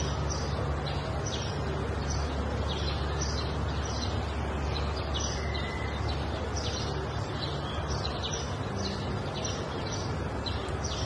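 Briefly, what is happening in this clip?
Small birds chirping continuously in short, rapid, high calls, over a steady low rumble of outdoor background noise.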